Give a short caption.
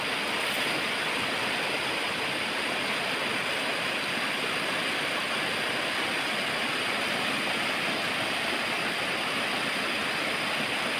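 Fast-flowing river rushing over rocks and rapids: a steady, unbroken rush of water.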